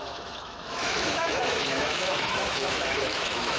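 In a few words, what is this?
bell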